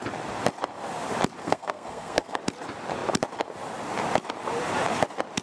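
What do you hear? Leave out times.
Fireworks going off.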